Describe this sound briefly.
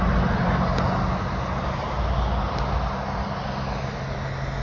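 Traffic on a nearby road.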